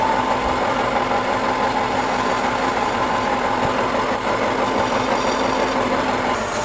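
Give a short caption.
Belt-driven wood lathe and its electric motor running, while a hand-held turning chisel cuts the spinning wooden vase and throws off shavings: a steady, dense scraping noise over the machine's running.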